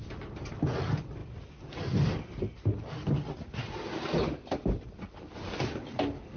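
Cardboard boxes and plastic crates being shifted and set down: irregular knocks and thumps, the sharpest about half a second in, with scraping and rustling between them.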